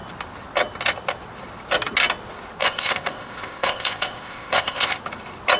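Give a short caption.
Hand ratchet clicking in short, irregular runs of sharp clicks as a fitting on the motorcycle frame is turned.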